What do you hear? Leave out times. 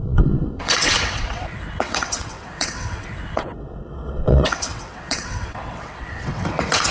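A series of sharp knocks and clicks from a cricket bat striking a hard plastic ball, with lighter clicks in between.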